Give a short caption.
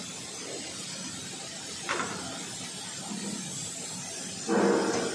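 B&D BD-55EPM screw air compressor running under test with a steady noise.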